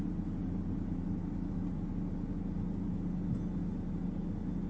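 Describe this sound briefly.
Mitsubishi Fuso PKG-MP35UP city bus's six-cylinder diesel engine, heard from inside the cabin, running steadily under way. Its note eases off past the two-thirds mark.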